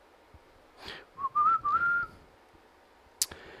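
A person whistling a few short notes that step upward in pitch, lasting about a second.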